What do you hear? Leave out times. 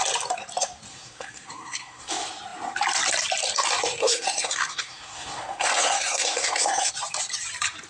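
Hands swishing and kneading soil and clay in a plastic basin of muddy water: irregular sloshing and splashing, with water dripping and trickling from cupped palms.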